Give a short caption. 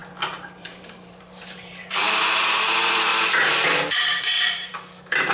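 Kobalt battery-powered toy reciprocating saw cutting a toy wooden block, a loud buzzing whir.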